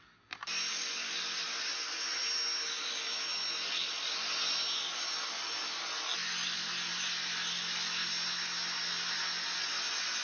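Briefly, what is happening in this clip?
Scattered metal clicks and knocks as a steel part is fitted into an electric drill's chuck.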